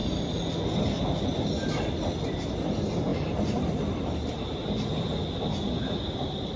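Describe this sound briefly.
A Stockholm metro C30 train running along a platform.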